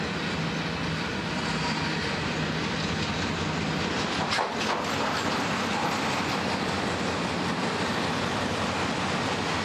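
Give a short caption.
Freight train's loaded flatcars rolling past close by: a steady, loud rumble of steel wheels on the rails.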